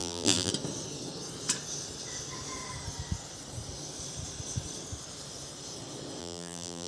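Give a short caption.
Steady low rush and hiss of an LPG gas burner flame singeing a plucked chicken.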